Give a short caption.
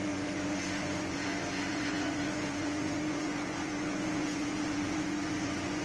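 Straw bale crushing and grinding machine (a rotary cutter tub combined with a hammer mill) running steadily while shredding and grinding straw, a constant hum under a dense rushing noise.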